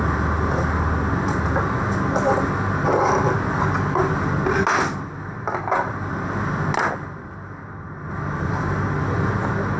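Several short, sharp knocks and clanks of tools and metal parts being handled on a workbench, the loudest two about four and a half and six and a half seconds in, over a steady background hum.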